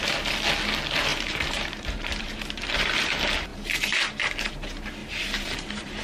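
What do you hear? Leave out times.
Shopping bag crinkling and rustling as it is handled and a jar is taken out, in uneven rustles.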